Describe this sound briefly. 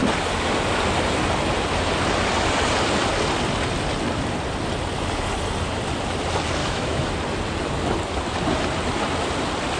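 Small sea waves washing at the shoreline, with wind on the microphone, as a steady rush.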